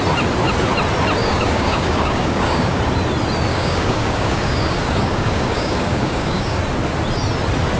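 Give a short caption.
Sea waves breaking and washing up a sandy beach, a steady rush of surf. Birds call faintly over it.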